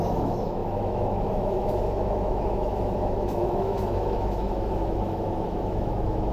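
Steady rumble of a Tuen Ma Line metro train heard from inside the carriage as it runs through the tunnel, with a few faint steady tones from the train coming in near the end.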